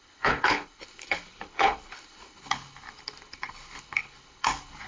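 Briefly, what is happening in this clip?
Clear plastic parts of a BMW boxer engine model kit clicking and knocking as they are handled and fitted together: irregular sharp clicks with short gaps, and a few louder knocks among them.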